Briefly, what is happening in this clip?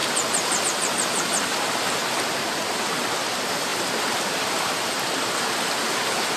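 River water flowing steadily, a constant, even rush of water with no change in level.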